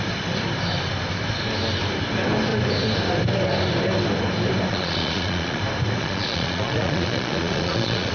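Steady low hum of room noise with faint murmured voices and a couple of soft knocks.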